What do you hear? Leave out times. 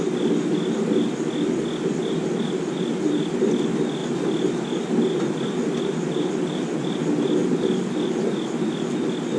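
Steady rainfall with an insect chirping over it in a fast, even, unbroken pulse, high-pitched and continuous.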